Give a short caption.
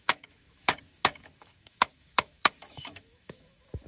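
A hand tool striking wood.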